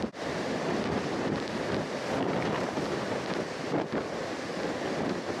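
Tropical-storm wind buffeting the microphone in irregular gusts over the rushing roar of heavy surf breaking on rocks and a seawall.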